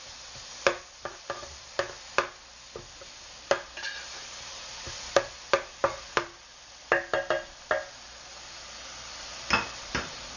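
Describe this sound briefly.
Diced onion, carrot and ground meat sizzling in an electric pot, with a steady frying hiss.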